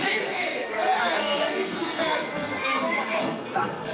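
Crowd chatter in a large gym hall: many adults and children talking at once, with high children's voices standing out.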